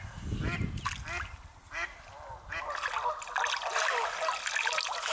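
Waterfowl calling repeatedly across the lake, faint, with many short quacking and honking calls that grow busier after about three seconds. A few splashes about four seconds in come from a released carp kicking away in the shallows.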